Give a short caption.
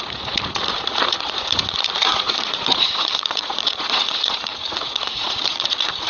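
Mountain bike riding down a rough dirt and stone trail: tyres crunching over loose gravel, with many irregular clicks and knocks as the bike rattles over bumps.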